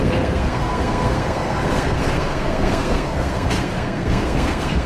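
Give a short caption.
Tatra T3 tram running on its rails, heard from on board: a steady rumble of wheels and traction gear, with a sharp clack now and then as the wheels pass over rail joints or points. A faint motor whine slides up and down in pitch as the tram changes speed.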